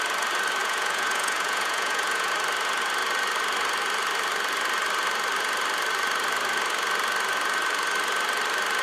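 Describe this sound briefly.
8mm film projector running: a steady mechanical whir with a constant high whine, unchanging throughout.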